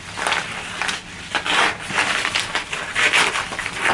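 Orange Amazon mailer bag crinkling and rustling in quick, irregular bursts as it is handled and cut open with scissors.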